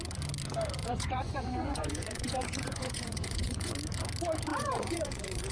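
Indistinct voices talking over the low, steady hum of a fishing boat's motor.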